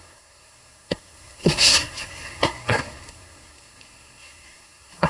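A few short knocks and scrapes as styrofoam packing inserts are handled and pulled against a cardboard box, about five in all with quiet gaps between them. The loudest comes a little under two seconds in.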